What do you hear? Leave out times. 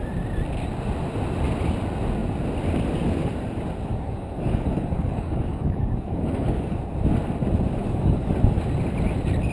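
Airflow buffeting the camera microphone during a tandem paraglider flight.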